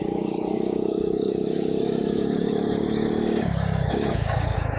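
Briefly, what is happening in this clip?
Honda ATC 125M three-wheeler's single-cylinder four-stroke engine running as it is ridden toward the camera, growing steadily louder.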